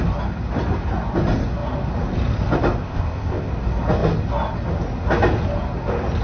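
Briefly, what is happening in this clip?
BEC819 DENCHA battery-electric train running along the track: a steady low rumble with repeated clicks of the wheels over the rail joints at irregular intervals.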